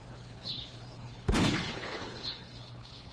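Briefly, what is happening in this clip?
BB gun fired.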